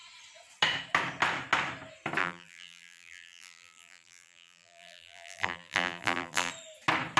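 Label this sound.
mallet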